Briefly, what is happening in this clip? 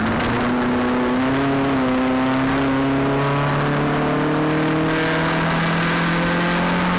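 Proton Satria Neo's four-cylinder engine heard from inside the cabin under hard track driving, revving up through the gears and dropping sharply on lifts and downshifts.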